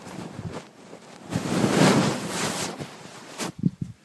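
Handling noise of a camera being moved about with its lens covered: rustling and rubbing on the microphone that swells to a loud rush in the middle, then a few short knocks near the end.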